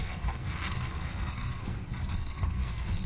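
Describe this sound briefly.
Hummer 4x4 driving slowly up a rocky trail: low engine rumble with irregular rattling and knocking as the vehicle bumps over stones.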